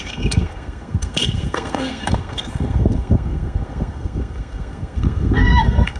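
Tennis rally on a hard court: sharp racket-on-ball hits and ball bounces a second or so apart, with light footsteps between them. Near the end comes a short voice call.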